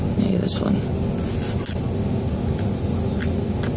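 A few faint, sharp clicks of metal tweezers trying and failing to grip a tiny rhinestone bow nail charm, over a low steady background hiss. A short murmur of a voice comes about half a second in.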